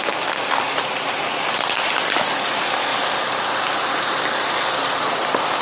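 A skillet of browned ground beef with rice, beans, corn and diced tomatoes sizzling steadily on the stove, with a few light clicks in the first couple of seconds.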